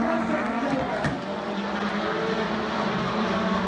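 Rallycross Supercars' turbocharged four-cylinder engines running hard around the track, a steady engine note that wavers a little in pitch.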